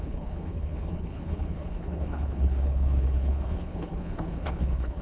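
Volvo truck's diesel engine idling, heard from inside the cab: a steady low rumble that swells a little about halfway through.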